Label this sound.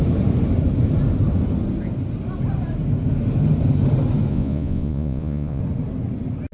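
roller coaster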